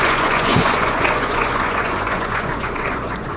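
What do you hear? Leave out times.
Large audience applauding.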